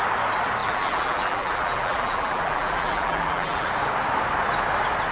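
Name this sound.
songbird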